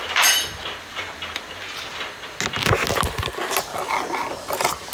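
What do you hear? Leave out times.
Handling noise: scattered light knocks and clicks of small objects being moved about on a wooden table.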